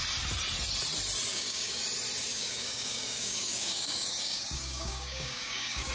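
HART 10-gallon wet/dry shop vacuum running, a steady hissing rush of air through its crevice tool that swells and eases slightly as the nozzle moves.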